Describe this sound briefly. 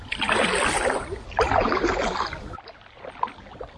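Kayak paddle strokes.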